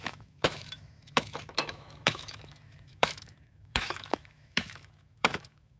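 Thin sheets of ice over dry leaf litter cracking and shattering underfoot, with a glassy clink: about ten sharp cracks at uneven intervals, with smaller crackling between them.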